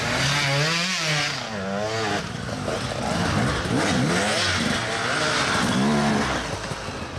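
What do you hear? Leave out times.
Off-road enduro motorcycles revving hard as they ride through a wooded trail, one after another. The engine note rises and falls again and again through the throttle changes.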